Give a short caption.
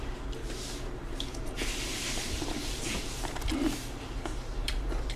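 Close-miked eating sounds: chewing, lip smacks and wet clicks as spicy chicken curry and vegetables are eaten by hand.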